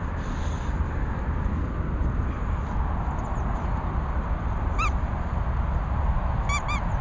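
A dog's squeaky toy squeaking three times, short and high: once about four and a half seconds in, then twice in quick succession near the end, over a steady low rumble.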